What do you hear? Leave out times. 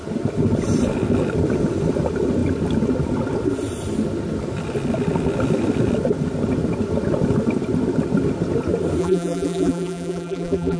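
Scuba regulator breathing and exhaled bubbles heard underwater: a constant crackling, bubbling hiss that swells and fades in a slow breathing rhythm.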